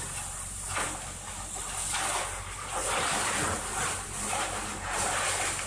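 Link-Belt excavator's diesel engine running steadily while its arm tears into a wooden house, with repeated surges of crunching, cracking wood and falling debris about once a second. A steady hiss of a water hose spraying the demolition runs underneath.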